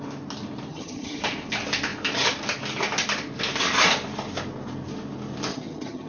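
Paper rustling and crinkling in irregular bursts as an envelope is opened by hand and a card pulled out, loudest about two and three and a half seconds in.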